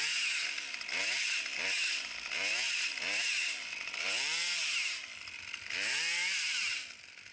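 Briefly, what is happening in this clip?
Husqvarna T540 XP two-stroke top-handle chainsaw running at full throttle.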